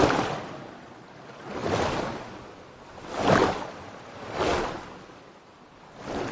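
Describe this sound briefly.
Water rushing in repeated surges.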